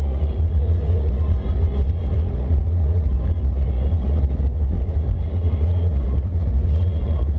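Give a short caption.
ATV engine running steadily under way, a deep constant drone with no revving or change in pace.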